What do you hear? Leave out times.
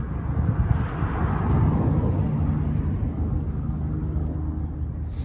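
Street ambience: a vehicle engine's steady low hum, slowly growing louder.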